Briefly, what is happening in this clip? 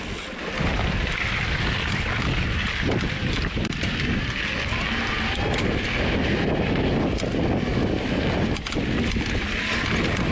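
Mountain bike riding a dry dirt singletrack: wind buffets the camera microphone while the tyres rumble over dirt and rocks, and the bike clatters over bumps in many short knocks.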